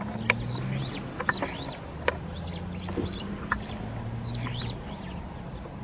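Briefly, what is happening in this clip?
Birds chirping over and over in short, high, arching calls, with a few sharp clicks and a low steady hum underneath.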